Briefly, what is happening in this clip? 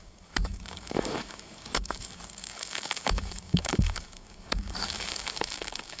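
Hatchet chopping into lake ice.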